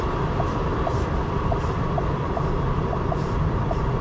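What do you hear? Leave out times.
2024 Porsche Cayenne on the move: steady road and tyre noise with a low engine hum.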